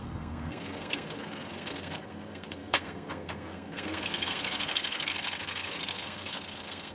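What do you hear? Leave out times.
Scraping hiss of an abrasive disc rubbed by hand across a block, in two long stretches with several sharp clicks. Before and after it there is a steady low hum.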